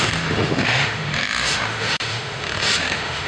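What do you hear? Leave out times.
Several motocross bikes racing on a dirt track, their engines revving up and down in pitch as riders accelerate and back off.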